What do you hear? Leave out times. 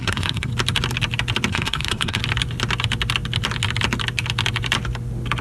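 Fast typing, about 100 words a minute, on a Cherry G80-11800 mechanical keyboard with vintage Cherry MX Brown switches that are lubed and fitted with switch films, under GMK keycaps.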